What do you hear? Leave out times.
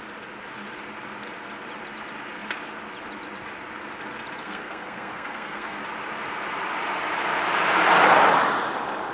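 A car passes on the road.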